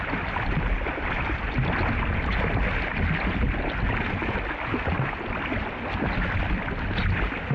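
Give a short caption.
Sea water splashing and sloshing around a waterproof action camera at the surface, with the rhythmic splashes of front-crawl swimming strokes.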